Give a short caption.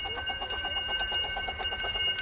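A 15-inch-gauge live-steam locomotive and its passenger cars approaching and passing close by, growing steadily louder. It runs with a regular, quickening beat and a steady high-pitched tone above it.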